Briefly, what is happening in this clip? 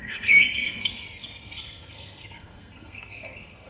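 Songbirds singing in repeated short chirping phrases.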